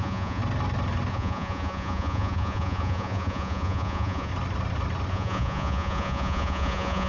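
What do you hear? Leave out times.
Case 590 Super L Series II backhoe loader's four-cylinder diesel engine running steadily as the machine is driven and its loader bucket raised.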